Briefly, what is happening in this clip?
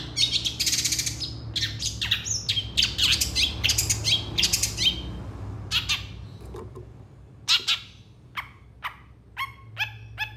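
Long-tailed shrike (cendet mabung) singing loudly in bursts of rapid, high chattering notes, with short pauses between bursts.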